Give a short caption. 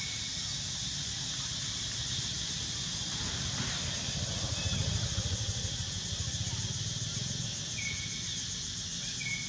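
Outdoor ambience: a steady high-pitched hiss and a low rumble throughout.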